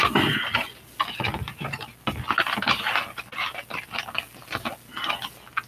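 Cardboard trading-card hobby box being opened by hand: a run of short, irregular rustles and scrapes as the lid and the packs inside are handled.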